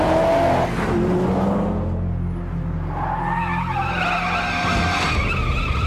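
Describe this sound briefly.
BMW coupe drifting.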